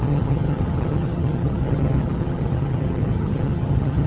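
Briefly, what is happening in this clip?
Cessna Citation CJ2+ on final approach, heard from the cockpit: a steady rush of airflow over the hum of its twin Williams FJ44 turbofans at approach power.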